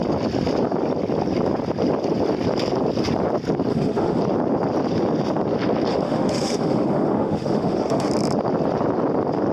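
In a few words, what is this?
wind noise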